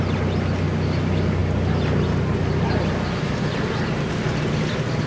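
Steady low hum of a van's engine and road noise heard from inside the cabin, the deepest part of the hum thinning a little past halfway.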